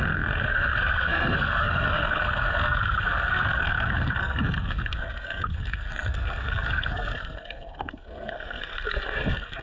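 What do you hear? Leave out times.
Underwater sound of an outrigger boat under way: the boat's engine drones, muffled, through the water, and water rushes past the camera housing as the snorkeler is towed.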